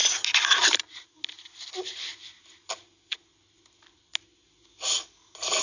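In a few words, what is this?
dog breathing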